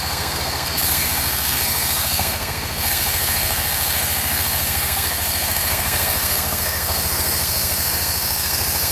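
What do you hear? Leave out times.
Sawmill band saw ripping a wooden plank lengthwise. The saw's drive runs with a steady low drone under the high hiss of the blade in the wood, which swells for short stretches a few times.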